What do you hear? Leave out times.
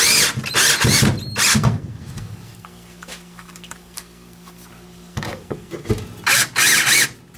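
Cordless drill running in a series of start-stop bursts, two of them longer runs with a whine that rises and falls, as it drives a screw-in hook into the wall.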